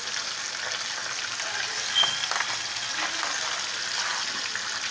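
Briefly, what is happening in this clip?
Hot cooking oil sizzling steadily as chicken fries.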